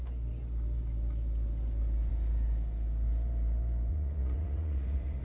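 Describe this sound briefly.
A large road vehicle driving, with a steady low engine and road rumble.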